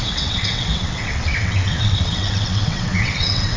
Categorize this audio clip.
Soundscapes > Nature